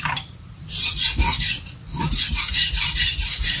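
Steel knife blade scraping back and forth on a wet Naniwa Chosera 3000-grit whetstone in a run of sharpening strokes, starting about a second in after a brief quiet. The strokes work the edge on the finer stone to raise a fine burr.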